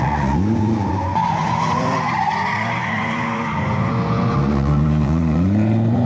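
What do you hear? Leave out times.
BMW E30 engine revving up and down hard as the car drifts, with tyres skidding and squealing on the pavement. The revs climb and fall several times.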